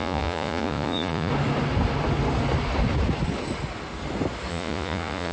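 Diesel engine of heavy earthmoving machinery running steadily, with wind rumbling on the microphone.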